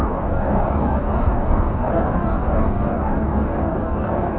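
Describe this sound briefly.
Cab noise of a Scania K124 360 coach cruising on a highway: the steady low drone of its rear-mounted straight-six diesel engine mixed with road and tyre noise.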